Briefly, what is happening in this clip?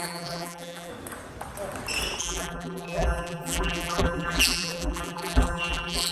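Table tennis rally: rapid sharp clicks of the celluloid-type ball off the rubber bats and the table, with short high squeaks and low thuds from the players' shoes on the sports hall floor.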